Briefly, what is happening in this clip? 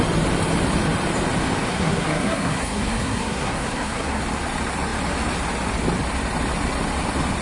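Scania R580 V8 tractor unit pulling a heavy multi-axle trailer slowly over rough ground.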